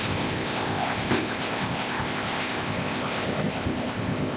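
A steady, loud rushing noise as a multi-storey apartment building collapses in an earthquake, mixed with wind buffeting the phone microphone.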